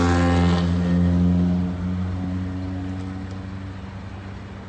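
A motor vehicle's engine, loudest in the first second and then fading steadily as it moves away.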